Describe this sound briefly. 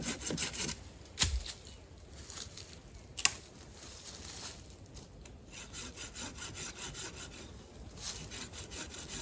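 Hand saw cutting firewood, with steady back-and-forth strokes through the wood and a few sharp knocks.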